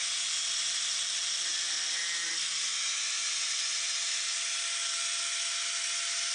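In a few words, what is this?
angle grinder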